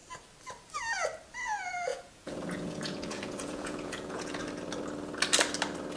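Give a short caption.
Boston terrier whining, a few short falling whimpers.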